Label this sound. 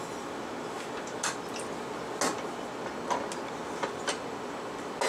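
vise parts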